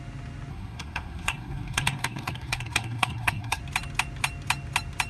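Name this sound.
metal pick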